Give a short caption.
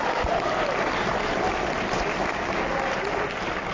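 Audience applause.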